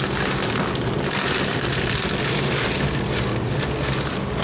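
Bubble wrap crinkling and rustling as it is handled and pulled off, with sharper crackles about one and a half seconds in and again near three seconds.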